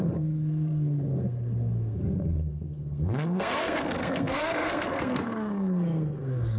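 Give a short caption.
Nissan 350Z's 3.5-litre V6 revving through a Soho single-exit exhaust with resonated test pipes and a resonated Y-pipe. The car is stationary.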